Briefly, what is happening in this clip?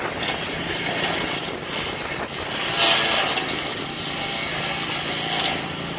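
Homemade walk-behind brush mower's engine running steadily with an even hum.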